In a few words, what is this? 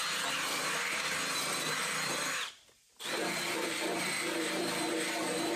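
power tool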